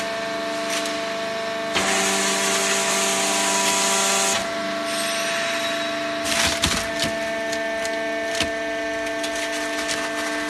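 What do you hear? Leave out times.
Fully automatic horizontal hydraulic baler running, with a steady multi-tone whine and hum from its machinery.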